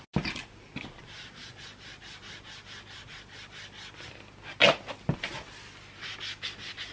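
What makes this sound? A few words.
rag rubbing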